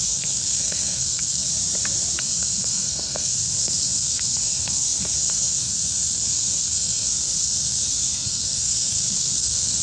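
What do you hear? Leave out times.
Steady high-pitched drone of insects.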